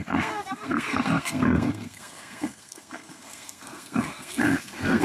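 Several young pigs grunting as they root in pasture grass: a quick run of short grunts in the first two seconds, a lull, then more grunts near the end.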